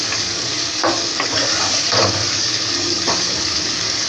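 Chicken karahi sizzling in a karahi over a high gas flame as its yogurt is fried down, with a spatula stirring and knocking against the pan about four times.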